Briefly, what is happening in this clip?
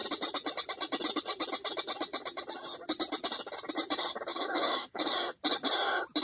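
White-breasted waterhen calls.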